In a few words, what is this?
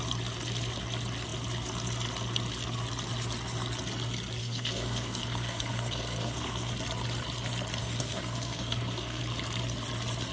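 faucet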